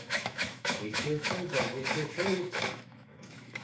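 A person laughing in a run of quick, even bursts that stops about three seconds in.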